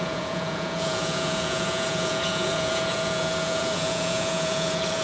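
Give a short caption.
Crankshaft grinding machine finishing a main bearing journal on an Audi RS4 crankshaft, grinding the hardened steel to its final size.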